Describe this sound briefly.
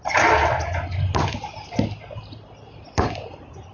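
Basketball bouncing on a hard outdoor court.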